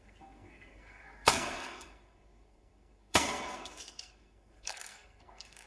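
Speedball paintball marker firing twice, about two seconds apart: two sharp cracks, each with a short ringing tail, followed by a fainter knock near the end.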